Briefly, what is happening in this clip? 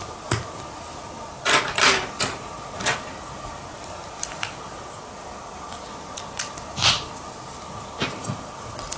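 Plastic K'nex connectors and rods being handled and snapped together: scattered sharp clicks and snaps, a few of them louder, over a faint steady hum.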